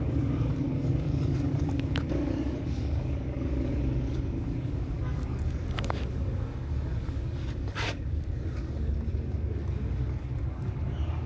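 Steady low mechanical hum of running machinery, with a few short clicks and a brief hiss about seven and a half seconds in.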